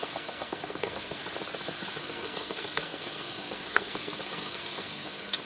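Beef-skin (kikil) stir-fry, cooked down to a thick sauce with little liquid left, sizzling and crackling in a frying pan while a spatula stirs it, with a few sharp clicks of the spatula against the pan. The sizzle dies down slowly toward the end.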